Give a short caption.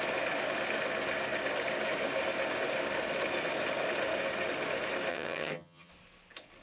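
Mini lathe running under power while single-point threading a fine thread on a metal spindle with a carbide threading insert.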